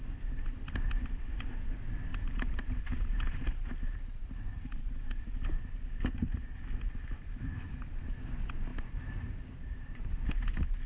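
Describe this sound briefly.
Mountain bike descending fast on a dirt and loose-stone trail: heavy wind buffeting and low rumble on the microphone, with frequent clicks, knocks and rattles from the bike as its tyres run over stones and bumps.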